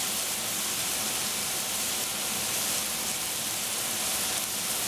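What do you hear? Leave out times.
Oyster mushrooms and vegetables sizzling in a stainless steel saucepan: a steady, even hiss that does not let up.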